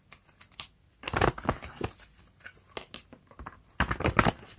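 A deck of tarot cards being shuffled by hand: two bursts of quick card flicks and rustling, one about a second in and another at about four seconds in, with a few soft clicks between.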